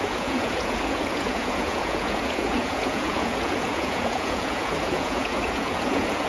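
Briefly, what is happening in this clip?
Shallow stream running over rocks: a steady rush of water.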